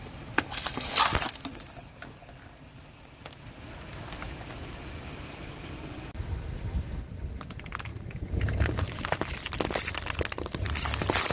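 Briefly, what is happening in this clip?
Brittle objects cracking and breaking as a car tyre rolls over them, in several separate bursts of crunching over a low rumble.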